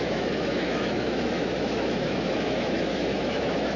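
Steady crowd noise filling an ice arena.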